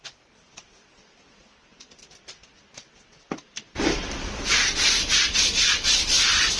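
A wet, soapy carpet-type rug being scrubbed by hand with a brush: brisk, rhythmic scraping strokes, about three a second, starting about three and a half seconds in after a few faint knocks.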